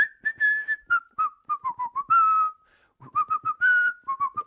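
A man whistling a tune through pursed lips: a run of short notes that step up and down in pitch, with a brief pause about two and a half seconds in.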